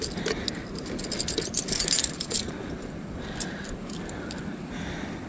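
Small metal fishing tackle jingling and clicking in a quick run of rattles, loudest about one and a half seconds in, with a few more clicks later. This is the handling of the hook and lure while a musky is unhooked in the landing net.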